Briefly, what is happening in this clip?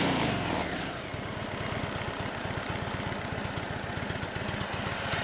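2022 Indian Chieftain Limited's 116 cubic inch V-twin engine idling while the throttle is blipped.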